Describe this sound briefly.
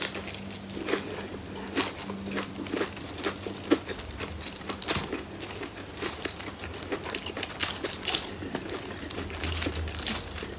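Close-up crunching and chewing of crispy fried egg rolls (lumpia).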